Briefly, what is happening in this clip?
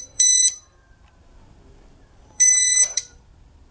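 Rolson 3-in-1 detector in AC voltage mode beeping as it picks up the live mains cable feeding a wall socket.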